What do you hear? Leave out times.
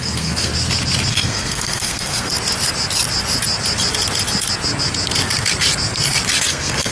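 Insects chirring steadily.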